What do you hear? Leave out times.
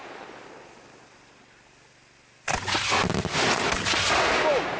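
Large aerial firework shells bursting.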